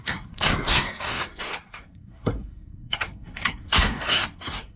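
Irregular metallic clanks and knocks, about a dozen, some with a short ring, as hand tools and hardware are handled while bolts are taken off a truck's front end.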